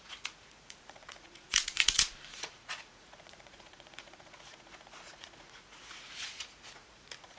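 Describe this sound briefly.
Pages of an art journal, painted with gesso and watercolour, being turned one after another by hand.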